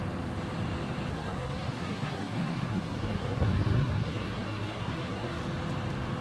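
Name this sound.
ambient noise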